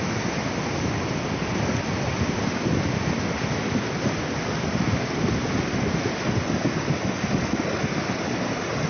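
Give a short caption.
Muddy floodwater rushing down a swollen mountain river in a loud, steady torrent, with wind buffeting the microphone.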